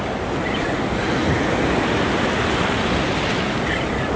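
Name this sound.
surf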